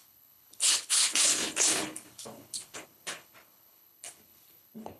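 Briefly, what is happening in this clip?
Cordless drill driving screws in several short bursts, fastening a wooden stop block to a plywood table-saw jig.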